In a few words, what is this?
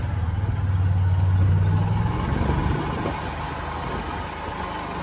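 golf cart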